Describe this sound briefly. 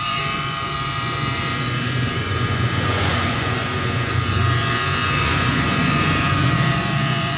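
Wahl Finale foil shaver buzzing steadily as it is run over the skin of the neck and behind the ear.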